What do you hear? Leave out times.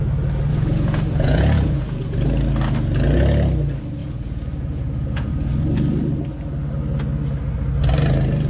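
A 4WD's engine running steadily.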